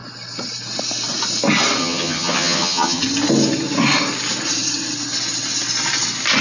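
Steady hissing spray of water from a water-pressurised drain bladder (GT Water Products Drain King) in a sewer pipe, with a few brief knocks. Spray that can be heard means the bladder is not completely expanded in the pipe, here with its pressure lowered.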